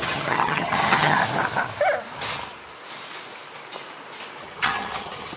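A wolf whining and yelping in wavering, high cries for about three seconds, then the sound drops away to a quieter background with a few faint ticks.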